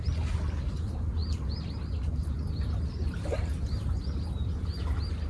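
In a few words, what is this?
bird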